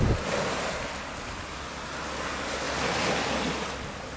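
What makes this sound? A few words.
waves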